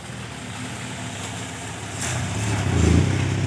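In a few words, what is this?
motor scooter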